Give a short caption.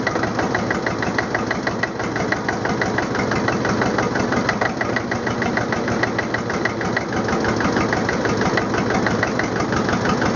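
Drott 100 loader's diesel engine running cold just after starting, with a fast, even knocking beat that holds steady throughout.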